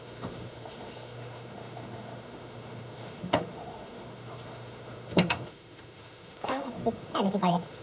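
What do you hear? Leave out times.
A can of Loctite expanding spray foam dispensing through its straw nozzle.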